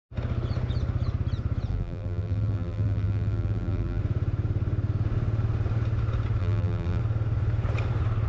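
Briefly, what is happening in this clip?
TVS Apache 160 single-cylinder motorcycle engine running steadily at an even speed on a rough dirt track.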